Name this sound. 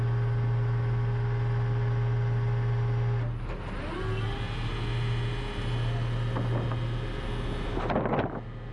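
truck engine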